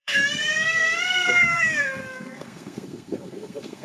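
A single long, high-pitched cry of about two seconds, rising and then falling in pitch, followed by a few faint clicks.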